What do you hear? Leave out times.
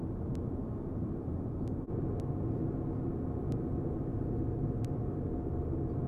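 Steady road and engine noise of a moving car, heard from inside the cabin: an even low rumble with a constant hum that does not change.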